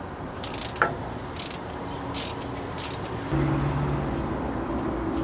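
Ratchet wrench clicking in four short bursts about a second apart, working on a bus starter's mounting bolts. A low steady hum comes in about halfway through.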